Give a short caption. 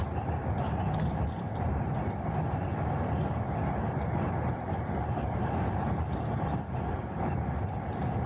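Steady road and engine noise inside a long-distance coach at highway speed.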